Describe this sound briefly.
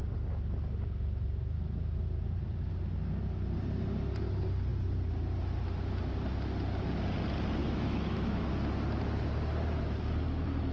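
CFMOTO side-by-side's engine running steadily while driving along a trail, with a steady rush of wind and tyre noise over it. The engine pitch briefly rises and falls a few times as the throttle changes.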